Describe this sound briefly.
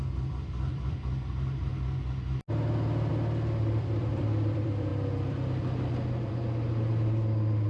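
Pontiac GTO's V8 engine running at a low, steady note.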